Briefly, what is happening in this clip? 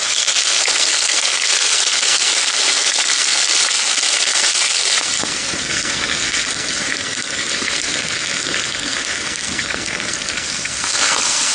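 Food sizzling and crackling as it fries in a metal pan, with stirring.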